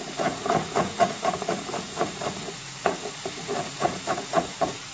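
A chef's knife chopping garlic on a wooden cutting board: quick taps about four to five a second. Under them is the steady sizzle of shallots frying in a pan.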